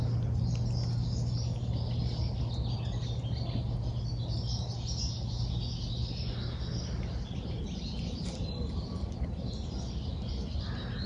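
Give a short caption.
Birds chirping in high, rapid notes throughout.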